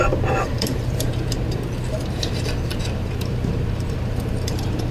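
Scattered light metallic clicks and ticks as Vise-Grip locking pliers are handled and set on an exhaust manifold flange nut, to hold the nut from turning. The clicks stand out faintly over a steady low hum.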